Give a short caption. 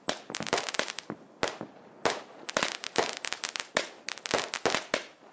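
Aerial fireworks going off in a dense, continuous barrage of sharp bangs and crackling bursts from rockets and shells.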